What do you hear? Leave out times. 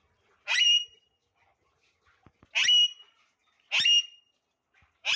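Alexandrine parakeet giving loud, short, harsh squawks.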